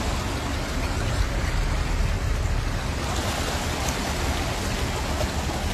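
Car driving through deep floodwater: a steady rushing splash of water against the car with a deep rumble beneath it.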